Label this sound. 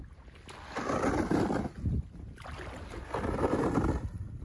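wading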